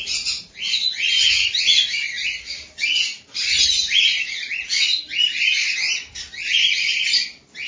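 A flock of caged lovebirds and cockatiels chattering and screeching, a dense high-pitched din that comes in waves with brief breaks; the birds are restless for their morning feed.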